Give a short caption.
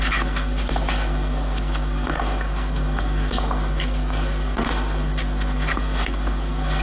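Tennis rally on a clay court.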